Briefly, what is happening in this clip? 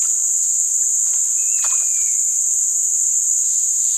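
Steady, high-pitched insect drone that does not vary.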